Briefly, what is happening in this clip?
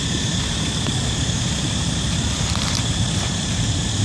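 Steady high-pitched chirring of insects in the trees over a low background rumble.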